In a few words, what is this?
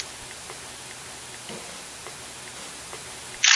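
camera shutter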